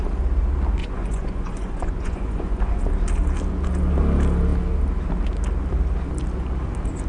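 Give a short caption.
Close-up chewing and slurping of instant fried noodles (mie goreng) eaten by the forkful, with many small scattered clicks.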